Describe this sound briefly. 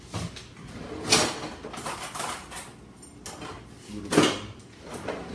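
A few short knocks and clatters of things being handled in a kitchen.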